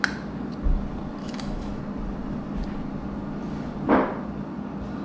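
Small clicks and knocks of a new honey container's cap being opened and its seal popped off, with a short scraping rasp about four seconds in. A steady low hum runs underneath.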